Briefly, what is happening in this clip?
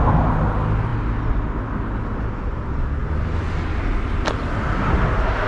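Outdoor ambience.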